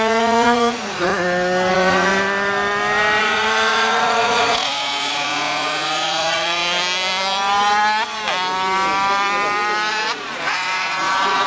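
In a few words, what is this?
motorcycle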